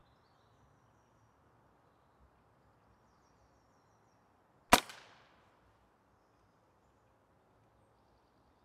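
A single sharp crack from a Walther RM8 pre-charged pneumatic air rifle firing, about halfway through, with a short fading tail. It is a hit that drops the squirrel on the feeder. Faint birdsong and quiet outdoor background run around it.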